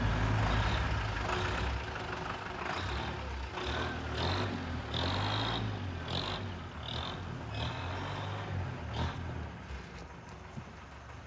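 Bus engine running, with several short high squeals over it in the middle.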